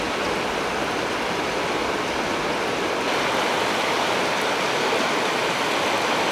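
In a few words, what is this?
river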